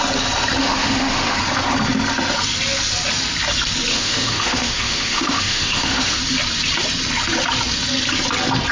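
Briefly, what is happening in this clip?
Kitchen faucet running into a stainless steel sink while a bowl is scrubbed under the stream with a dish brush, with light knocks of the dishes.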